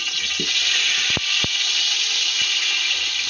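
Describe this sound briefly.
A steady hiss from a pot heating over a wood fire.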